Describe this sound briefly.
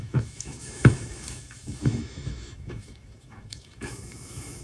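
Irregular small clicks and knocks of a precision screwdriver bit and the titanium handle of a Chris Reeve Large Sebenza being worked against a stuck screw, one held fast by heavy threadlocker.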